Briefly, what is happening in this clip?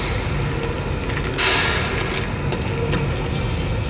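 Checkweigher with its conveyor belt running, a steady machine noise with a thin high whine.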